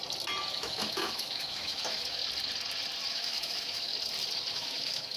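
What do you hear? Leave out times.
Raw egg noodles deep-frying in hot oil in a wok.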